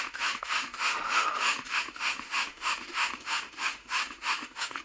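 Plastic trigger spray bottle pumped quickly, about three squeezes a second, each a short hiss of water mist, misting plain water onto a sponge cake layer to moisten it.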